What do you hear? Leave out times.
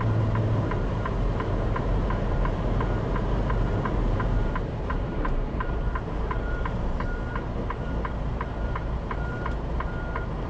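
Semi-truck diesel engine pulling at low speed.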